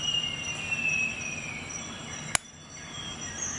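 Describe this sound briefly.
Leatherman Wave+ multi-tool being handled.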